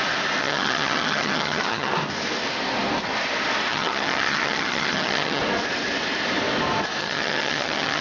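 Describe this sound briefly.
Servo-driven bag-on-roll making machine running: a steady, dense mechanical clatter of many small rapid clicks from its sealing, cutting and automatic winding units.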